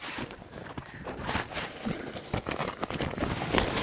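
A fabric drift anchor (sea anchor) rustling and crinkling as it is pulled from its bag and unfolded by hand, with uneven crackles and soft knocks.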